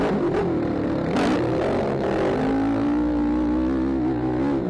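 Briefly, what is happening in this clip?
Motocross dirt bike engine revving hard and dropping back again and again, heard up close from the rider's helmet, with frequent short knocks as the bike rides over the rough track.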